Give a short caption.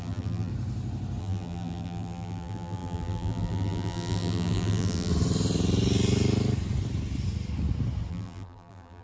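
Classic cars driving past one after another, their engines rumbling low and pulling away with rising pitch.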